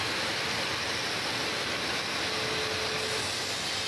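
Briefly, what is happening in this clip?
Handheld electric angle grinder with an abrasive cut-off disc cutting through steel reinforcing bar: a loud, steady grinding with a high whine.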